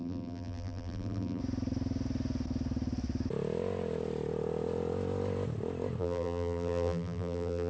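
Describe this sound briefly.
Quad (ATV) engine running under throttle while riding a trail.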